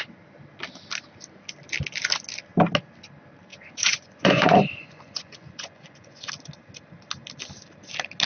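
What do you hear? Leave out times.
Trading cards and foil card packs being handled on a table: scattered light clicks, taps and short rustles as cards are shuffled and slid.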